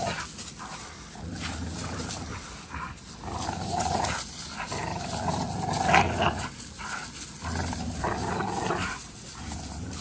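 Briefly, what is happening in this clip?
Two pit bull-type dogs growling as they play tug of war over a toy.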